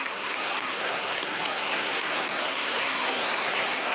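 Steady rushing of a rocky mountain stream, with scattered small smacking clicks of eating close to the microphone.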